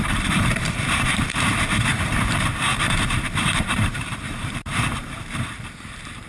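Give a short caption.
Wind buffeting an action camera's microphone as a skier descends through powder snow, with the skis hissing through the snow and a few sharp knocks.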